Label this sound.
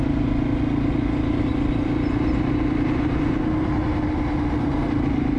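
motorcycle engine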